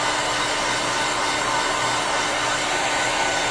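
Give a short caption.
Handheld electric heat gun blowing hot air to dry a wet watercolour painting: a steady rushing blow with a low hum underneath.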